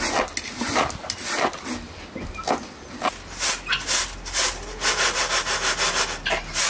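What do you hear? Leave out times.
Food-preparation handling sounds: dry rice grains being picked over in a metal tray and fresh herbs being chopped with a cleaver on a wooden board.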